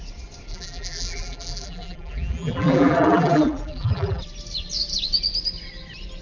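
A dinosaur's bellowing call, lasting about a second and starting about two seconds in, over a forest ambience of chirping birds.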